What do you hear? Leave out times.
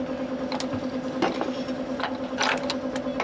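Volvo VNL760 truck's diesel engine idling with a steady, evenly pulsing hum. Several sharp knocks and short noisy bursts from work in the engine bay come over it.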